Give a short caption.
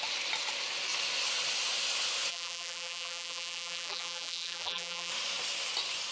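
Stir-fry sizzling steadily in a hot wok as sauce is poured in and tossed, with a metal wok spatula scraping and clicking against the pan at scattered moments.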